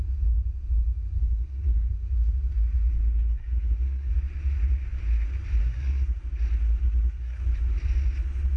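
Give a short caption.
Road noise from a car driving on wet asphalt, heard through a bonnet-mounted camera's microphone.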